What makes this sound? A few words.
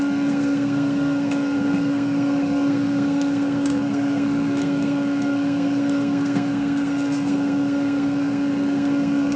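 hum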